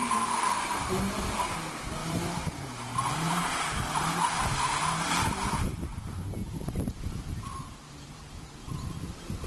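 Honda Civic Si rally car at speed: the engine revs up and drops back again and again through the gears, with tyres skidding on the loose surface. About five and a half seconds in there is a stretch of clattering knocks, and the engine eases briefly near the end before picking up again.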